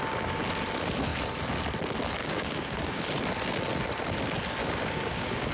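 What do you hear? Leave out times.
Loud rush of the blower fan inflating a tarp squeeze room, mixed with rustling and crumpling of the plastic tarps as a body pushes through between them and rubs past the microphone. A steady high hum runs under the noise throughout.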